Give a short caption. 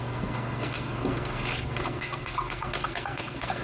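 A knife spreading chocolate icing on a cake, scraping and clicking against the cake board and icing bowl.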